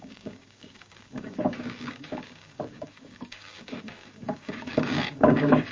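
Irregular clicking and clattering, with denser rattling stretches about one and a half seconds in and again around five seconds in.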